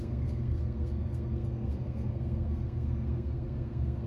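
A steady low hum of a running machine in the room, unchanged throughout, with a few faint light ticks.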